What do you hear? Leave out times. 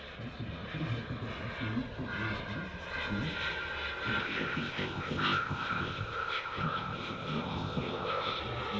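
Four JetsMunt 166 model jet turbines of a large RC Airbus A380 running in flight.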